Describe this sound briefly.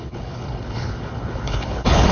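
BMX bike tyres rolling on asphalt with a steady rushing.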